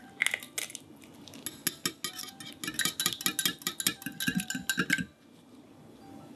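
An egg broken open over a small glass bowl, then a wire whisk beating it: a quick run of clinks as the wires strike the glass, which stops suddenly.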